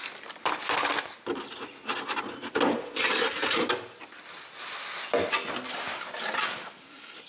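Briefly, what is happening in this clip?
Cordless drill spinning out the screws of a lift-winch cover.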